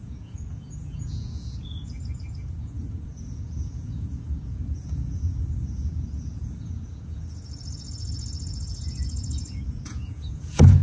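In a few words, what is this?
bow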